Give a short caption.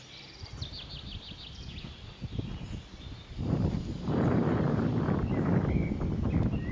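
Birds chirping and singing.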